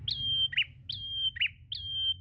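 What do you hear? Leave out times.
Caged prenjak, a rufous-crowned tailorbird, calling loudly with repeated sharp notes that each drop steeply in pitch.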